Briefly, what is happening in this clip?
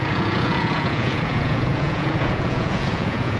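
Diesel engine of a truck-mounted crane running steadily, a low mechanical drone.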